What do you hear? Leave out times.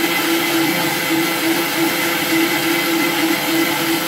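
Electric countertop blender with a glass jar running steadily, a constant motor whir, as it blends sugar into lukewarm water to dissolve it.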